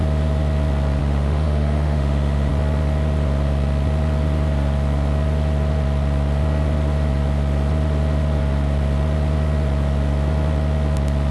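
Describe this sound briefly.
Steady drone of a helicopter in flight, heard from on board: a deep, unchanging rotor and engine drone with one constant whine above it and a hiss over the top.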